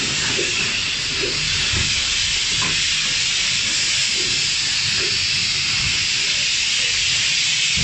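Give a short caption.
Steady, loud air hiss from a running rigid box making machine, unbroken throughout, with faint low knocks underneath.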